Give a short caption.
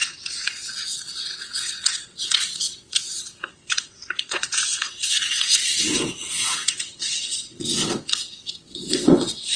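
A sheet of origami paper being folded and creased by hand: crisp rustling and crinkling in spells, with a few dull taps as the folds are pressed down.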